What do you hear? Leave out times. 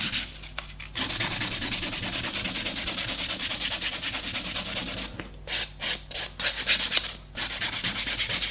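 Hand-held nail file rubbing back and forth across a sculpted acrylic nail, in long runs of quick filing strokes broken by short pauses.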